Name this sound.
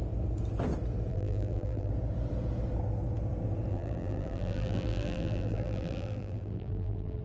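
boat engine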